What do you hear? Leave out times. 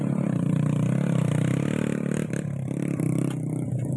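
Small four-stroke underbone motorcycles (Honda Revo) running hard at high revs as they climb a slope, straining under heavy loads of oil palm fruit bunches in side baskets. The engine note is steady.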